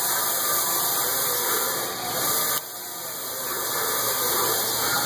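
Steady hiss of background noise, dropping a little in level about two and a half seconds in.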